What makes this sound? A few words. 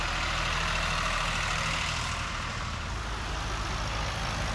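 tractor engine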